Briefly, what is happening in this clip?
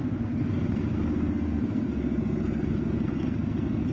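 Cruiser motorcycle engine idling steadily.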